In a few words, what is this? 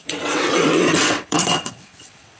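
pen jar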